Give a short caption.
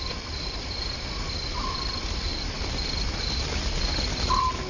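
Night bush ambience: crickets chirping in high, even pulses.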